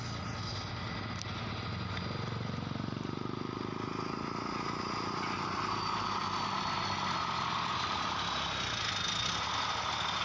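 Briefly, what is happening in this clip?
Diesel engine of a loaded flatbed truck pulling away, its pitch rising in steps through the gears.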